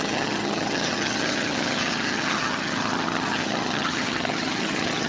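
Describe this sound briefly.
Hughes 300 light piston helicopter running close by as it lifts off and hovers low. Its engine and rotor make a steady drone with a fast pulsing beat.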